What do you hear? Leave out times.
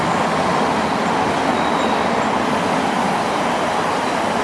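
Class 465 Networker electric multiple unit approaching along the rails, a steady rumble of wheels and running gear as it draws up to the platform.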